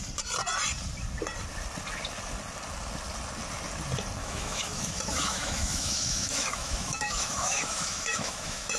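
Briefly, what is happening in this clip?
A metal spatula scrapes and stirs potato pieces frying in a spiced paste in a kadai, with a clatter of strokes against the pan.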